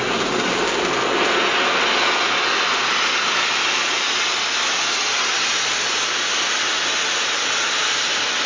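Black Cat cold pyro fountain set off by remote, starting abruptly and then spraying sparks with a steady, loud hiss.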